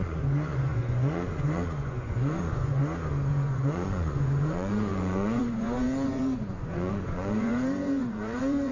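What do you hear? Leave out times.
Two-stroke mountain snowmobile engine worked by the throttle in repeated quick surges.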